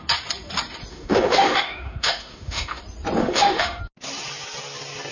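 Loose steel nails clattering and jingling as a magnetic nail pickup tool is set down on a pile, lifts a clump and lets it drop into a cardboard box, with dense bursts of clatter twice. After a sudden cut near the end comes a steady hissing buzz from a laser rust cleaner working on a rusty steel bicycle frame.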